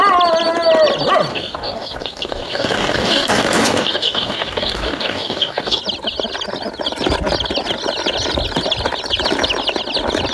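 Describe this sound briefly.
A brood of young chicks peeping nonstop in a dense, high-pitched chorus.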